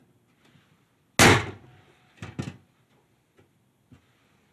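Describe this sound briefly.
Claw hammer striking a center punch against the steel wall of an ammo can, punching marks for drill holes.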